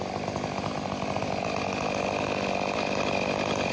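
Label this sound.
chainsaw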